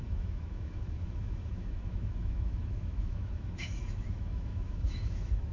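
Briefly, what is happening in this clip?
Steady low rumble of road and engine noise inside a moving car's cabin.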